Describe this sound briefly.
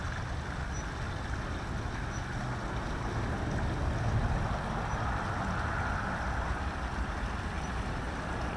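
Small garden-pond waterfall splashing steadily over stacked stones into the pond, with a low rumble underneath.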